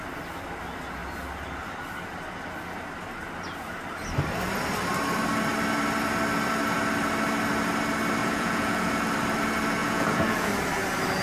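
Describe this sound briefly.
Rear-loader garbage compactor truck's diesel engine running steadily.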